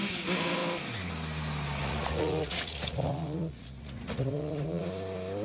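BMW 1M Coupé rally car accelerating hard on a dirt stage, its engine revs rising and dropping back several times as it changes gear and pulls away. A few sharp cracks come about halfway through.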